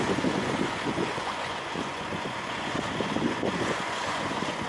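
Wind buffeting the microphone in irregular gusts over a steady background hiss.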